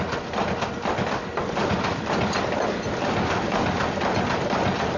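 Metal-workshop machinery running with a rhythmic clatter of short metallic knocks, about two a second.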